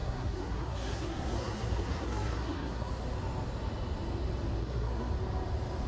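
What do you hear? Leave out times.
Steady low rumble and hiss of a gym's background noise.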